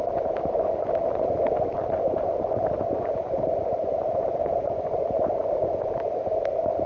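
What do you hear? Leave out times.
Muffled water noise picked up by a smartphone microphone held underwater: a steady, dull rushing with scattered small clicks.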